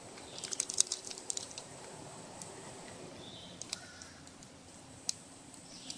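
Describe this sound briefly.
Eastern gray squirrel eating bird seed at close range.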